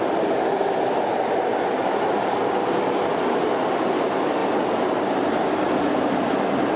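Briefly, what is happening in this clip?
Altered American Signal T-128 siren running with its rotor bare and no stator (chopper casting), so it only blows air like a fan: a steady rushing of air with a faint low hum underneath and no siren wail.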